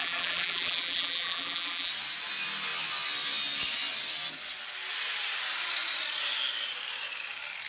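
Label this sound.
angle grinder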